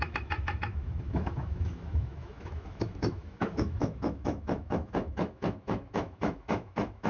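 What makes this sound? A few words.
hammer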